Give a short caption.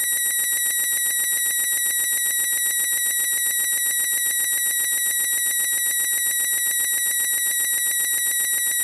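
A boy's high-pitched squeak, held at one unchanging pitch with no break, bright with overtones.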